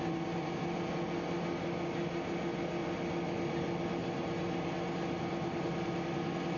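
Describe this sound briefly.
Mobile truck crane's diesel engine running steadily.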